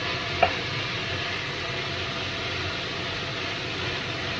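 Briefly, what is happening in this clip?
Spaghetti with bell peppers and chicken sizzling in a frying pan while it is tossed with tongs.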